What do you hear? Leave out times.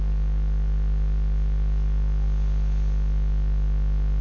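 Steady low electrical hum under a faint hiss, with no voice. It is the noise floor of the webinar recording while the presenter's audio has dropped out.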